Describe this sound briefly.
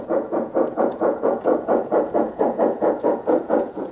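DCC sound decoder in a Hornby Britannia model locomotive playing a Wheeltappers steam sound file through a speaker in the tender.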